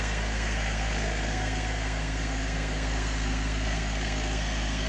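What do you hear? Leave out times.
John Deere 3036 tractor's diesel engine running steadily at a constant speed while it drives its mounted solar-panel washing sprayer.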